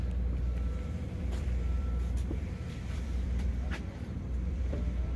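An engine idling steadily nearby, a low, even drone, with a few light clicks over it.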